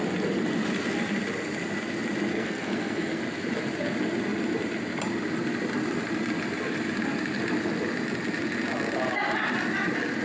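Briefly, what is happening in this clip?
Steady low rushing noise of a soda-can alcohol stove burning under a pot of simmering water.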